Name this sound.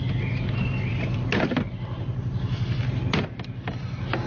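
plastic clips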